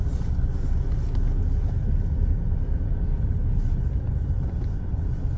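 Low, steady rumble of a running car heard from inside its cabin.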